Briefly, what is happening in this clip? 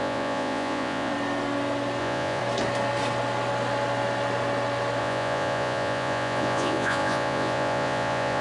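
Reef aquarium equipment running: a steady pump hum with several held tones over the rush of circulating water.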